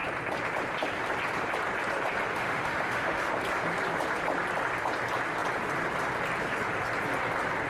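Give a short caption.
Audience applauding.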